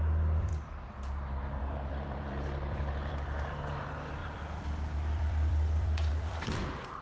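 Steady low rumble, then one sharp thud near the end as the sliding patio door is pushed shut.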